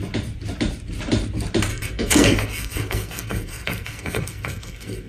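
A steel hinge pin being twisted and pulled out of a billet aluminium suspension arm with end-cutting pliers: a run of small metallic clicks and scrapes, with one sharper click about two seconds in.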